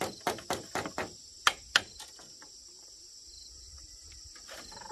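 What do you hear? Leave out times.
Repeated sharp knocks of work, likely a hand tool striking wood or bamboo.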